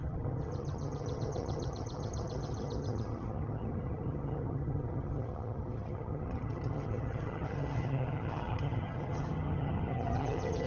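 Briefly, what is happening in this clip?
Outdoor ambience over a low steady rumble.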